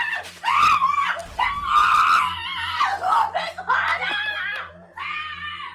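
A person screaming in a string of long, high-pitched cries with short breaks between them, over a steady low hum.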